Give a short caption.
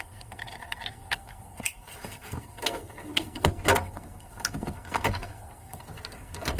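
Irregular clicks, taps and knocks of hands working a wire up behind a pickup's plastic under-dash trim and fastening it in place, with scattered sharper snaps against the plastic.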